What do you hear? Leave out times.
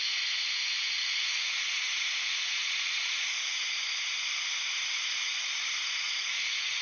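Handheld gas blowtorch flame hissing as it heats a small piece of lawn mower blade steel held in a vise.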